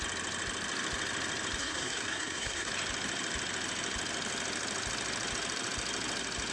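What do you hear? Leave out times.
2013 Mitsubishi Strada Triton's diesel engine idling steadily while it warms up, heard close up from the open engine bay.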